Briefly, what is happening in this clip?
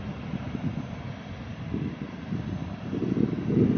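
Boeing 737-800's CFM56 turbofan engines running at taxi power as the jet rolls along the runway: a steady jet rumble and hiss.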